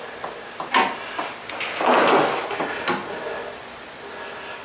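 Sharp metal clicks of a chrome Kuryakyn highway peg being handled on its offset bracket on the engine guard, about a second in and again about three seconds in. A louder scuffing clunk comes about two seconds in as a shoe is set on the peg.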